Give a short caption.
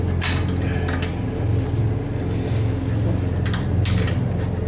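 Hand tools clicking and clinking on metal at the timing belt tensioner of a Volvo D5252T five-cylinder diesel as the tensioner bolt is worked on, a dozen or so irregular sharp clicks over a steady low hum.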